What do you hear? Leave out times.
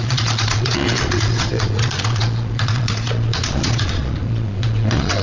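Typing on a computer keyboard.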